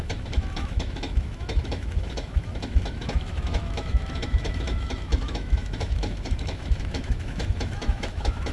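Roller coaster car being hauled up the lift hill, with a steady rattling clatter of clicks and knocks from the lift mechanism and track over a low rumble.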